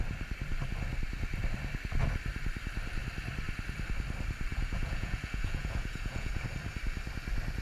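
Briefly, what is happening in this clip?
Steady footsteps of a person walking on a soft, muddy dirt path, a regular run of dull steps, with a small stream running alongside.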